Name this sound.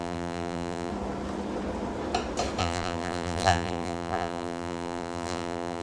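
cutlery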